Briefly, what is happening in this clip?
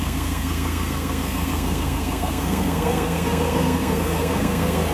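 Powertrac Euro 60 Next tractor engine running steadily while its telescopic front loader's hydraulic boom is worked.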